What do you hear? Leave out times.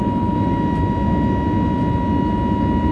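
Airbus A320neo turbofan engines in flight, heard inside the cabin: a steady, loud jet roar with a constant high whine on top.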